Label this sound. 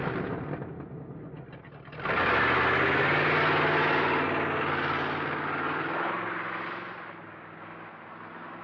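car engine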